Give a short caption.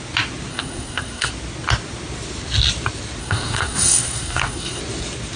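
A screwdriver backing small screws out of the steel bracket on a dishwasher water inlet valve's brass body: about a dozen light clicks and ticks at irregular spacing.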